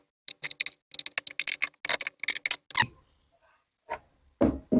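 Plastic retaining clips of an old BMW headlight snapping open as they are pried with a screwdriver to free the lens: a quick run of sharp clicks, a short pause, then a few more clicks near the end.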